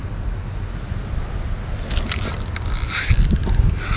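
Spinning fishing reel clicking in rapid ratcheting runs, about two seconds in and again briefly near the end, as a fish comes back to the bread bait. A low rumble lies underneath throughout.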